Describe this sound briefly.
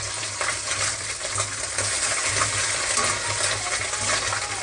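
Small mourala fish (mola carplets) sizzling as they fry in hot oil in a metal kadai. A metal spatula scrapes and knocks against the pan now and then as the fish are turned.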